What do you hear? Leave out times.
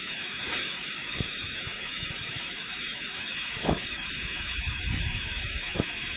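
Steady hiss of pressurised water escaping from a leaking joint in a water-supply pipe, with a few light knocks.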